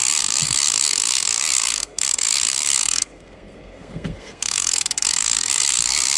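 Click-and-pawl check of a salmon fly reel ratcheting as line is wound in on a hooked small sea trout. It comes in spells of about three seconds with short pauses between the winds.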